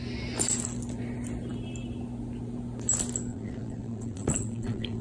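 A cat batting at and grabbing the dangling lure of a wand toy: a few faint, short taps and rustles, with one brief faint high tinkle around one and a half seconds in.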